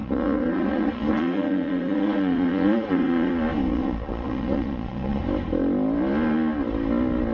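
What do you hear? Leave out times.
Enduro dirt bike engine heard close up from the rider's helmet camera, revving up and down repeatedly as the throttle is worked over rough quarry track and steep climbs.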